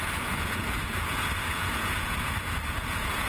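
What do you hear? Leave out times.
Freefall airstream blasting over the camera's microphone: a loud, steady rush of wind noise.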